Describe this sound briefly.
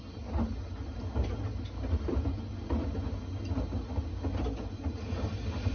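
Siemens iQ700 front-loading washing machine's drum turning during the heating stage of a Shirts wash.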